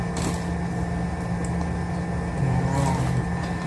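A steady low hum with a fixed pitch, under faint rustles of objects being handled, and a brief faint murmur of a voice about three seconds in.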